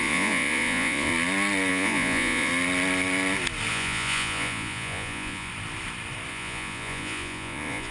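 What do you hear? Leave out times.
KTM dirt bike engine heard from on board the bike, revving up and down as the throttle is worked while riding.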